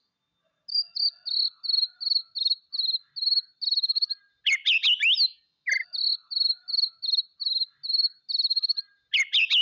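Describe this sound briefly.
White-rumped shama (murai batu) singing loudly: varied sharp whistled phrases broken by harsh, clicking rattles.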